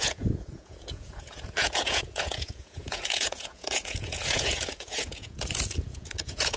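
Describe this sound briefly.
Dry leaf sheaths and fibre of a palmyra palm crown being torn and pulled away by hand, crackling and rustling in irregular bursts.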